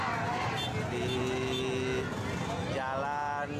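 Crowded street convoy of motorcycles and shouting football supporters, a continuous din of engines and voices. A horn sounds one steady held note for about a second, and a raised voice calls out near the end.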